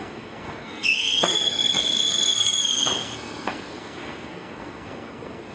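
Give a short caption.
Hankyu 3000 series electric train rolling slowly through a tight curve, its wheels squealing against the rails.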